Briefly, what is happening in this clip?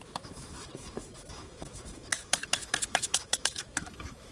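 Sandpaper rubbed by hand over a drywall patch on a ceiling: irregular runs of scratchy strokes and sharp clicks, with short pauses between them.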